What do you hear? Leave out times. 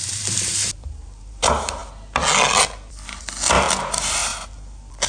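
Glass noodles with egg and minced pork sizzling in a wok, stirred with a metal spatula that scrapes and knocks against the pan.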